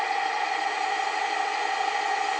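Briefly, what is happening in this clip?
Simulated engine idle from a Heng Long Tiger I RC tank's sound module, running steadily.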